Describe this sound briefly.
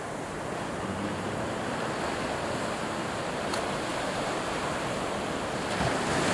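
Ocean surf breaking and washing up a sandy beach.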